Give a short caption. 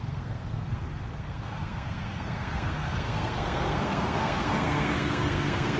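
Road traffic: a steady low engine rumble.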